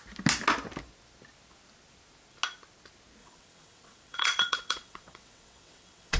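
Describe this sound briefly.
Ceramic dishes, bowls and utensils clinking and knocking in scattered short bursts while food is served and set out.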